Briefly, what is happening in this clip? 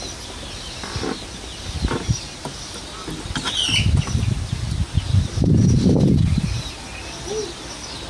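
Small birds chirping steadily in the background.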